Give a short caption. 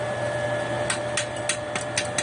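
Steel pieces being handled and tapped for welding: runs of quick light metal knocks and clanks, over a steady two-note electrical whine.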